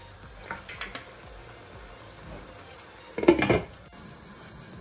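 Wooden spatula scraping and tapping against a non-stick wok as chicken curry is stirred, a few light clicks. About three and a half seconds in comes a loud, brief clatter as a glass lid is set down on the pan.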